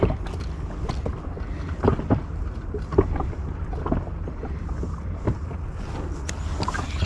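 Water lapping and slapping against the hull of an inflatable boat, with a low wind rumble and scattered small, irregular knocks.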